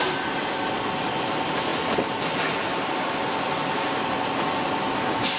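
Full-automatic core veneer composer for plywood cores running: a steady mechanical din with faint steady tones. Short bursts of hiss come about one and a half seconds in and again near the end.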